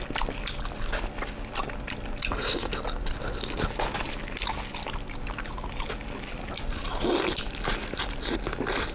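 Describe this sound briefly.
Close-miked eating of braised sheep's head: chewing and biting on the meat, with irregular crunches and clicks, and wet tearing as gloved hands pull the meat apart.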